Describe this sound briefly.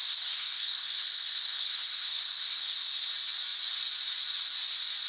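Steady white-noise hiss, even and unbroken, strongest in the upper-middle range with little bass: a continuous sleep sound for lulling a baby.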